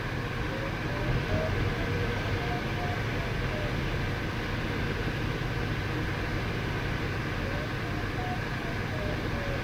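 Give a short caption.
Steady rush of airflow inside a sailplane's cockpit in flight. The variometer beeps a pulsed tone that glides up and down in pitch, signalling lift.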